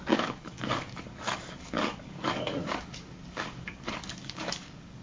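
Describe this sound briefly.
A person chewing close to the microphone, with irregular crisp crunches of raw napa cabbage and other leafy vegetables eaten with fermented fish.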